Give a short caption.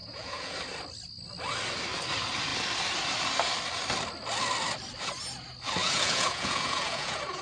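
Electric motors of RC scale crawler trucks whining, rising and falling in pitch as the trucks drive through shallow creek water, over a low rumble.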